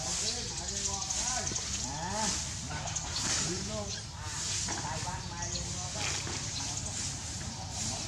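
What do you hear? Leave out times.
Voices talking in the background over a steady high hiss.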